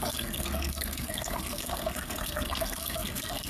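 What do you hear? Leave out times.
Aquarium water trickling and bubbling steadily, with a constant patter of small splashes.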